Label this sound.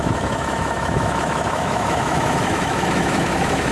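truck engine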